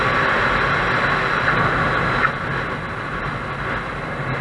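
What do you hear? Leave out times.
Motorcycle riding at road speed: a steady rush of wind noise on the microphone over the engine running.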